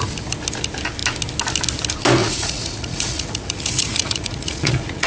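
Plastic clips of a laptop's aluminium bottom panel clicking into place as the panel is pressed down along its edges: a series of sharp clicks, the loudest about two seconds in and a few more near the end.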